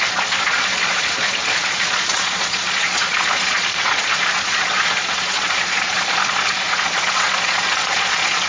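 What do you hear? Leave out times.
Cornstarch-and-flour-coated chicken karaage deep-frying in a pot of hot oil: a steady, dense crackling sizzle full of fine pops. The heat has been turned up for the last stage of frying to crisp the coating.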